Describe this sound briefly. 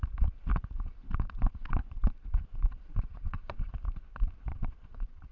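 A chocolate Labrador running with a GoPro strapped to its back: rapid, rhythmic thumps as each stride jolts the camera, in loud stretches with quieter spells between.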